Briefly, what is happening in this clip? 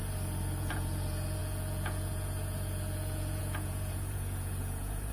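Mini excavator's diesel engine running steadily at a low pitch while the operator slowly works the arm.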